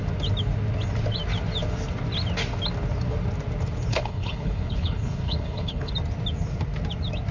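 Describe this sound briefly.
A group of newly hatched chicks peeping, a continuous chorus of short, high peeps over a steady low rumble.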